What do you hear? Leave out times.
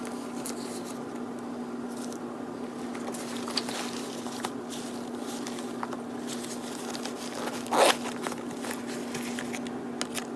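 Metal zipper on a leather backpack pulled along in about seven short strokes.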